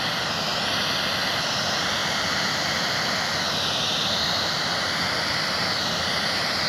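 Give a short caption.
Broad waterfall pouring over a rock ledge into a pool: a steady rush of falling water.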